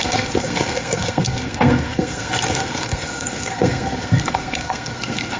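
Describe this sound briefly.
A wooden spatula stirring garri into hot tomato broth in a pot, as the mixture thickens into pinon: soft wet scraping and squishing with many small ticks, and three louder knocks of the spatula against the pot.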